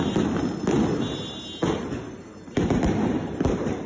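Fireworks going off in the street: about eight separate sharp bangs at uneven intervals, each with a short echoing tail.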